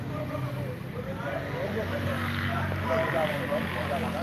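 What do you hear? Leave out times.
Several people talking indistinctly in the background over a steady low hum.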